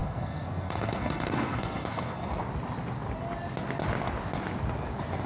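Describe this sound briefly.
Aerial fireworks shells bursting in a display.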